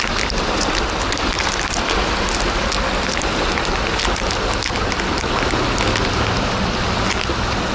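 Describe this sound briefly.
River water rushing over a shallow riffle, a steady noise of running water, with scattered sharp close-up clicks and crackles from hands handling a plastic bait packet.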